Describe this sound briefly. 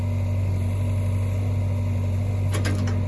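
2020 John Deere 85G excavator's diesel engine running steadily, with a few sharp metallic clanks from the machine.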